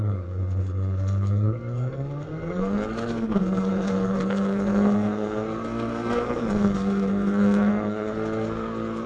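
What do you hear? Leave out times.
Rally car engine heard from inside the cabin, pulling away and accelerating hard along a gravel road, its revs climbing and dropping back at each upshift several times.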